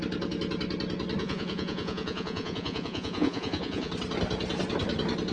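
An engine or motor running steadily: an even low hum with a rapid, regular pulse.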